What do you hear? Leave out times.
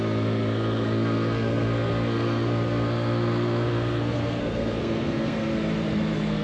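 Motorcycle engine running under way.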